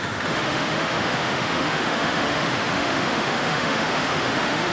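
A river in flood, rushing and churning over rocks as whitewater, a steady noise of fast-moving water that grows a little louder about half a second in.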